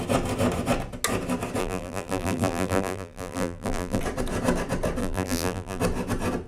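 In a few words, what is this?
pad saw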